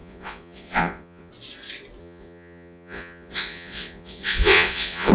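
Masking tape being pulled off its roll and pressed onto a plastic toothbrush in short crackling pulls, followed by two louder short sounds about four and a half seconds in.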